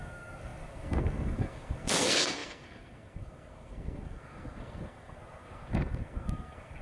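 .270 rifle firing a single 150-grain soft-point round: one loud, sharp shot about two seconds in, with a short reverberating tail.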